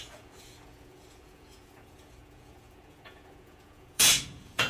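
Two hammer blows on a hand-held hot-cut chisel set on a red-hot steel bar on the anvil, about half a second apart near the end, hot cutting a piece off the bar. A light metal click comes right at the start.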